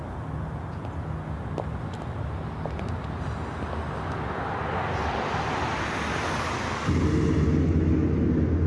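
Street ambience with a low hum and a hiss that swells as a car approaches. About seven seconds in, it switches abruptly to the louder, steady low rumble of a car driving through a road tunnel.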